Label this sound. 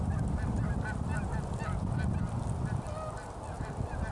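waterfowl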